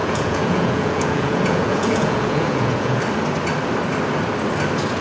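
Steady low background hum and rumble, with a few faint ticks scattered through it.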